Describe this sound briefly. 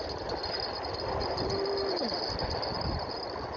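Strong wind buffeting the microphone in gusts, with a steady thin high whine underneath.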